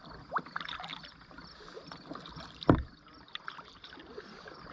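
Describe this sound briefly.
Kayak paddling on a calm river: water splashing and dripping off the paddle blades in soft, uneven splashes.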